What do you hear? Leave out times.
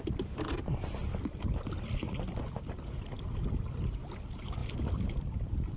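Wind rumbling on the microphone over water sloshing against an inflatable boat's hull.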